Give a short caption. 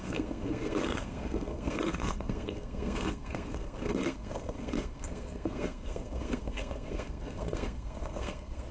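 A mouthful of ice being chewed up close, with many short crunches.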